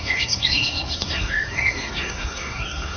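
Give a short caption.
Several small birds chirping and trilling over and over.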